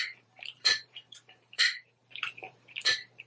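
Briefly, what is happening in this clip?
Metal fork clinking and scraping against a glass salad bowl, with chewing in between.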